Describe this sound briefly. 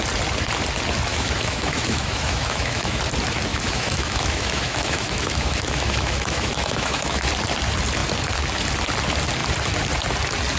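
Rain falling on dead leaves: a steady hiss scattered with irregular sharp drop hits.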